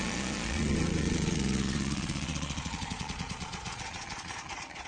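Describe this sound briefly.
DuroMax XP12000EH generator's single-cylinder engine running steadily on natural gas through a tri-fuel conversion.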